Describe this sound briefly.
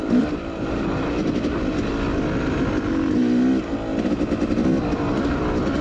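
Yamaha YZ250X two-stroke dirt bike engine being ridden, revving up and down over and over, its pitch climbing and dropping with the throttle.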